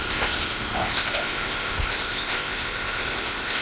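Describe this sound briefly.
Steady chirring of crickets over a background hiss, with a few faint clicks.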